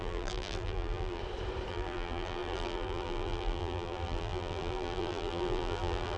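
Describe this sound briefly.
Bicycle riding along a road: a steady rolling rumble of tyres and wind.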